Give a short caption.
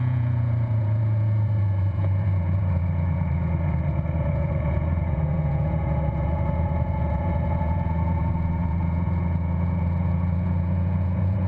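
Kawasaki Concours 14's inline-four engine running under way at road speed, heard from on the motorcycle along with wind and road noise.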